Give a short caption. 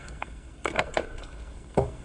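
Light clicks and taps of small tools and parts being handled during soldering.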